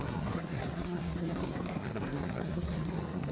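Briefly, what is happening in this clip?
Quadcopter's electric motors and propellers humming steadily in flight, heard from the camera on board.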